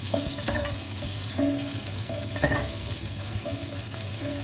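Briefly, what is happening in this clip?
Chopped onions and garlic sizzling in hot oil in a pot, just added, as a spoon stirs them.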